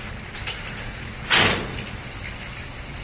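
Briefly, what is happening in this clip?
A few sharp knocks or clatters over a steady low hum.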